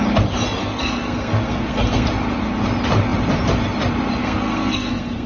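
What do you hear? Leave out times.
Mack LEU side-loader garbage truck's engine running steadily and revving up for the packer, with knocks and clatter as plastic recycling carts are tipped into the hopper.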